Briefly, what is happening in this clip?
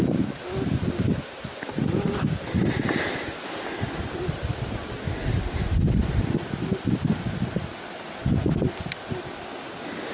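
A North American beaver gnawing on a twig on the ice.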